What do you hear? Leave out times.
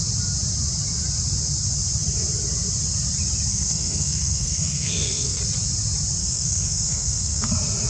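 Steady high-pitched drone of an insect chorus.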